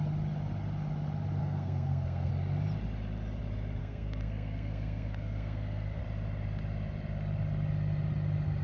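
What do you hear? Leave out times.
Diesel tractor engine running steadily under load while puddling a flooded paddy field on iron cage wheels.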